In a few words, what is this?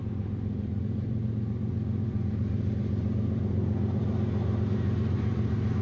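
freight train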